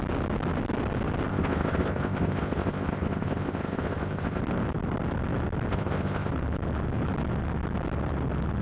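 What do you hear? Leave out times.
KTM 990 Adventure's V-twin engine running steadily as the bike rides along, heard from an on-board camera with wind buffeting the microphone. Loud and even, with no clear revs or pauses.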